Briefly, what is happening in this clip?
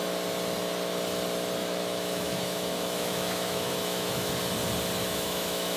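Pressure washer running with a steady hum while its wand sprays water in a hiss over a car's body and the floor, rinsing off soap.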